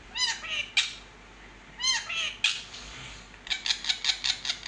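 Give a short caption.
Pet parakeets squawking and chattering in short bursts, some as quick runs of repeated notes, with brief pauses between.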